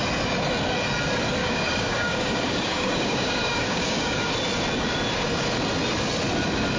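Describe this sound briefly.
Empty steel coal gondolas of a long freight train rolling past at steady speed. A loud, continuous rumble and clatter of wheels on the rails, with a steady high-pitched squeal from the wheels over it.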